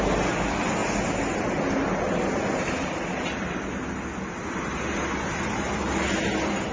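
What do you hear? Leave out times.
Steady rushing of a river in flood.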